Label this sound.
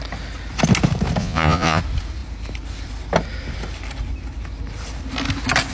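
roof slate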